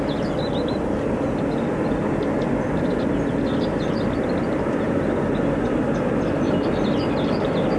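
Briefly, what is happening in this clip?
Freight train approaching from a distance, the low steady rumble of its locomotive growing gradually louder, with birds chirping over it.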